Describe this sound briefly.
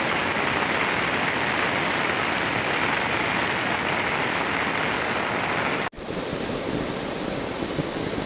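Heavy rain and muddy floodwater rushing across a road, a steady, even rush of water noise.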